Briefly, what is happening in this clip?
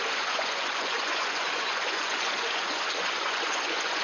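Waterfall rushing steadily, an even hiss of falling and splashing water.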